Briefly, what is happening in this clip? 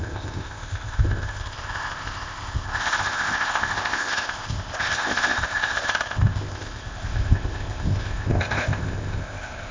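Sears garden tractor's 6 hp single-cylinder air-cooled diesel engine running under load while plowing snow, its sound rising and falling in loudness.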